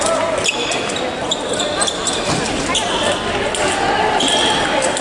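Busy fencing-hall ambience: indistinct voices in a large reverberant hall, with scattered sharp clicks and thuds and several brief high ringing tones, typical of footwork and sabre blades on nearby pistes.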